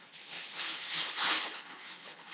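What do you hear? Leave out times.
Rigid white polystyrene foam packing inserts being handled and pulled from a cardboard box: a run of irregular scraping, rubbing and rustling sounds.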